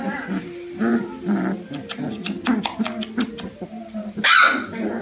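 Nearly four-week-old Old English Sheepdog puppies making small, short vocal noises as they play, with a run of light clicks in the middle and one brief louder, hissy noise about four and a half seconds in.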